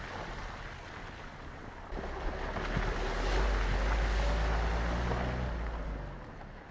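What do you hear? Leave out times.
Kia Sportage 2.0 turbo diesel driving through mud and standing water: tyres churning and water splashing over the engine running.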